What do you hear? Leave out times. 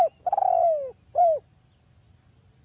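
Spotted dove (tekukur) cooing.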